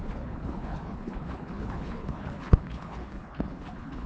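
Outdoor ambience on a paved footpath with footsteps and a few sharp clicks, the loudest a little before three seconds in.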